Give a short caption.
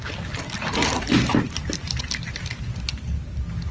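Soft rustling of clothing and table paper as hands settle a lying patient's head for a chiropractic neck adjustment.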